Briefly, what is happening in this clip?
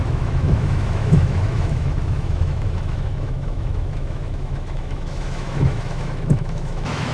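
A car driving in the rain, heard from inside: a steady low road rumble with a hiss of rain over it, and a few short thumps.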